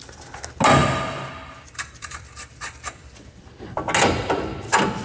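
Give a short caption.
A few sharp metallic clanks, each ringing briefly, with lighter clicks between them: steel steering linkage parts and hand tools knocking together while tie rod end nuts are threaded on.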